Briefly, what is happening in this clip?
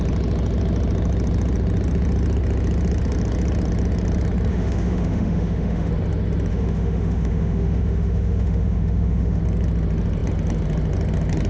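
Harley-Davidson motorcycle engine running steadily at an easy cruising speed, with wind and road rush over it.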